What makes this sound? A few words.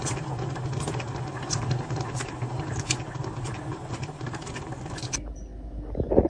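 scissors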